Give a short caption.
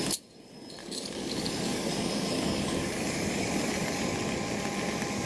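Steady jet aircraft engine noise with a faint high whine.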